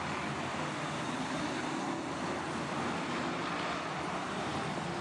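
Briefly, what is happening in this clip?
BriscA F1 stock cars' V8 engines running together as the pack races round the oval, a steady, dense engine noise with no single car standing out.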